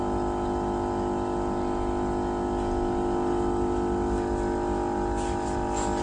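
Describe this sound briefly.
Aquarium air pump humming steadily with several fixed tones, over water bubbling from an air stone, with a few sharp clicks.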